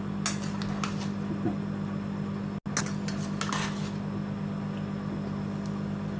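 A spatula stirring chunks of potato and aubergine in a steel pot, with a few short scrapes and knocks against the pot, over a steady low hum.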